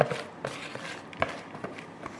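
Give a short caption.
A spatula tapping and scraping in a glass baking dish while spreading rolled oats, a series of irregular sharp taps.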